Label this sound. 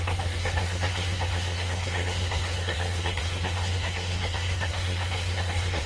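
diesel engine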